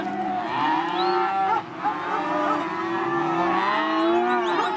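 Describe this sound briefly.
A mob of calves, Hereford and black, bawling constantly while being driven.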